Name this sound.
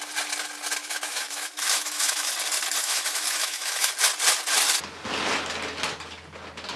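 plastic bag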